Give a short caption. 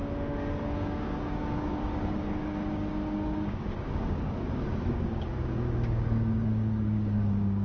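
BMW E30 320i race car's straight-six engine, heard from inside the cabin, running hard under throttle.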